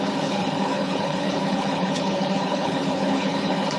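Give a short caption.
Steady hum of a running kitchen appliance, with a few faint clicks from a spatula stirring rice in a stainless steel wok.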